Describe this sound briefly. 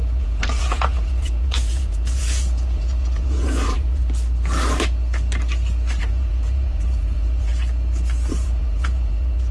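A sheet of paper being folded by hand on a table: scattered rustles, soft rubbing as creases are smoothed, and sharp crackles of the paper.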